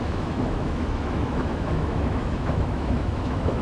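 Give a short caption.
Railway station rumble from trains and station machinery.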